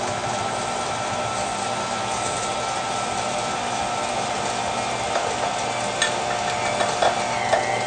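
KitchenAid Ultra Power stand mixer running steadily with a whine, its beater turning dry flour batter as oil and eggs are added. A few light clinks come in the second half.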